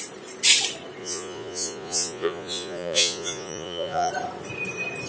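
Felt-tip marker writing on chart paper: a run of short, irregularly spaced strokes as letters are drawn.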